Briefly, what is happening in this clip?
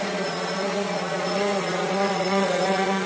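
DJI Phantom 3 quadcopter's motors and propellers whining steadily in flight, the pitch wavering slightly as the motors adjust their speed.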